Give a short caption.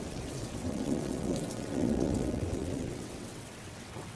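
Thunderstorm: steady heavy rain with rolling thunder.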